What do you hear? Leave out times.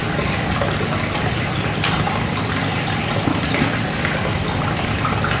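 Steady trickle of water under a caged white-rumped shama's soft, faint, scattered chatter (ngeriwik).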